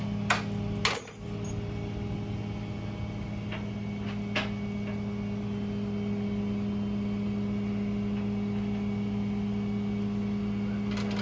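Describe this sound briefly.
Koenigsegg Agera RS's twin-turbo V8 idling steadily.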